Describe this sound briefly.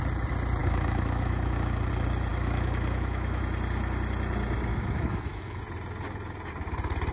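Mahindra Yuvo Tech+ tractor's diesel engine running under load as its front dozer blade pushes soil.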